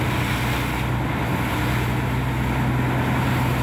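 Fishing boat under way: its engine runs with a steady low hum, under the rush of water from the wake and wind on the microphone.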